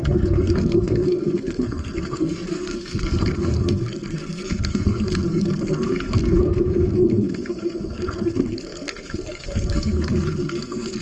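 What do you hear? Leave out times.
Scuba diver's exhaled bubbles from the regulator, recorded underwater.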